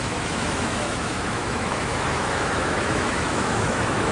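Wind buffeting the microphone: a steady rushing noise that slowly gets louder.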